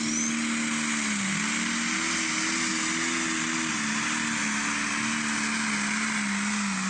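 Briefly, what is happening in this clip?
Limited pro stock pulling tractor's turbocharged diesel engine at full throttle through a pull.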